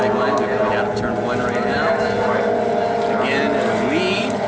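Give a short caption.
A pack of AX-class stock outboard racing runabouts running flat out, their small two-stroke outboards keeping up a steady high drone. Pitches bend up and down as the boats pass and round the turns.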